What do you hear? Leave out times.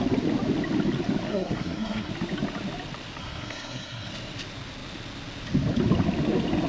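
Scuba diver breathing through a regulator underwater.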